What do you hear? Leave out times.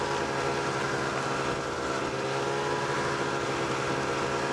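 Snowmobile engine running steadily while under way.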